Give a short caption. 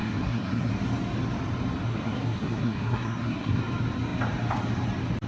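Steady low rumble with a hum, like machinery running.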